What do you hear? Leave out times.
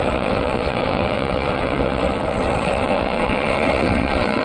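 Steady airport apron machinery noise.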